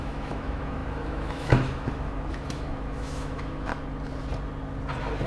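Tarot cards being drawn from the deck and laid down on a table: faint scattered card flicks and light taps, the clearest about one and a half seconds in, over a low steady hum.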